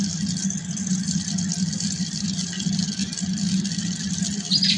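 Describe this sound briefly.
Steady low hum with a faint hiss, as of reef-aquarium pumps running, broken by short high-pitched chirps.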